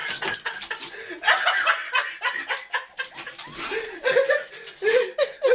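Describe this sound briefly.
A person laughing in short bouts, over a steady crackle and rustle of bags and packaging as a cat digs into them.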